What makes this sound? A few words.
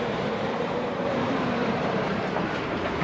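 forklift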